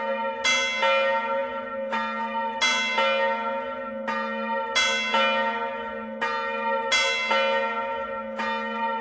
Rue du Maréchal Foch, Brillon, France - Brillon (Nord) - église St-Armand
Brillon (Nord)
église St-Armand
Volée cloche grave + tintement cloche aigüe